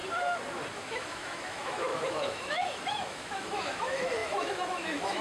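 Steady rush of water from an enclosure's artificial waterfall, with people's voices chattering faintly in the background.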